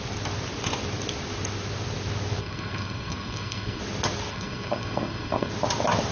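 Scattered light metallic clicks of a hand transfer tool against the steel latch needles of a Brother 965i standard-gauge knitting machine as a stitch is lifted and moved, more frequent and sharper in the second half.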